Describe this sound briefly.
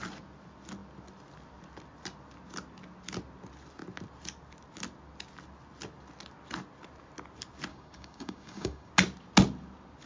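Thick white slime with small blue beads being squeezed, stretched and pressed by hand in a plastic tub: irregular sticky clicks, crackles and pops.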